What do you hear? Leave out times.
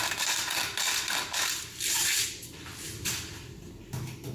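Hand-twisted salt mill grinding rock salt.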